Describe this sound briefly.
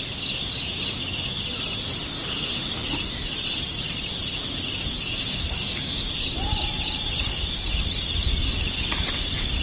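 Steady forest insect chorus, a high, fast-pulsing trill that runs on without a break.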